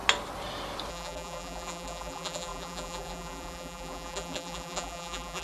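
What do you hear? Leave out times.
Light metallic clicks and taps of small parts being handled and fitted on an engine.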